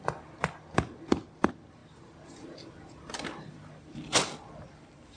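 Pegs for the robot mower's boundary wire being tapped into the ground: six quick sharp knocks, about three a second, then two short scraping sounds, the second one louder.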